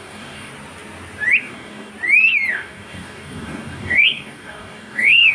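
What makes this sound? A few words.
cockatiel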